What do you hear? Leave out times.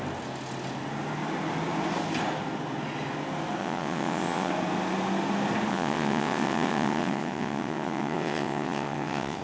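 A side-loader garbage truck's engine running.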